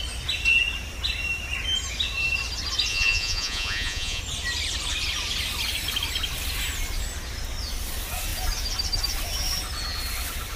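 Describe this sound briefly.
Birdsong ambience: several birds chirping and trilling.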